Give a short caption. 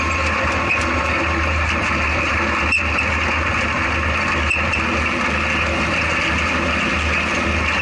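Off-road race vehicle's engine and drivetrain running under load, heard from inside the cab as a steady loud drone.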